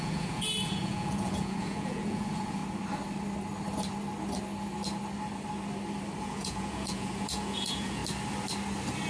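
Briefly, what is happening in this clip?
Large steel tailor's shears cutting along a paper pattern.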